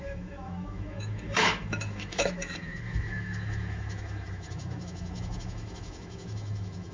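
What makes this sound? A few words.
kitchenware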